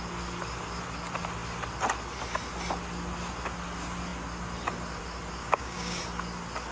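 Crickets chirping in a steady, evenly repeating high pulse over a low steady hum, with a few faint scattered clicks.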